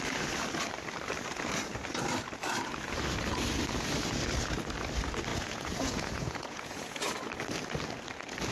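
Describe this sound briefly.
Rustling and crinkling, with several sharp metal clicks and knocks as a round kerosene heater's wire-guarded top is handled and lifted off its burner base.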